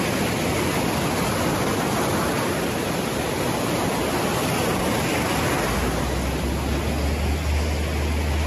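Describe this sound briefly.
Small ocean surf breaking and washing up a sandy beach.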